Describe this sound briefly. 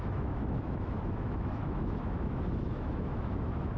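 Steady road noise of a car driving at highway speed: a low tyre-and-engine rumble with wind noise, unchanging throughout.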